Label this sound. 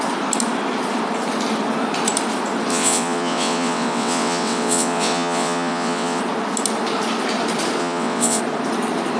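computer mouse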